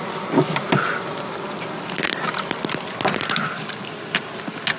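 Handling noise from a wooden hive frame of cut-out comb being moved with gloved hands: a short scraping rustle about two seconds in, then a quick run of clicks and light knocks.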